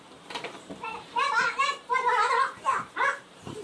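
Men's voices talking loudly in short bursts. The first second is quieter, and then the speech builds.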